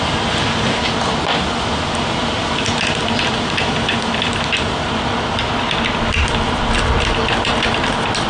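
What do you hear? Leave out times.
Scattered small clicks and taps of a screwdriver and metal parts on the inside unit of an ID Lock smart door lock as it is handled and assembled, with a few sharper knocks now and then.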